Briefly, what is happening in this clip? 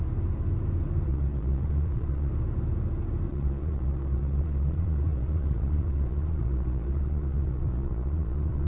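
Car driving at highway speed: a steady low rumble of tyres and road noise, with no change in pace.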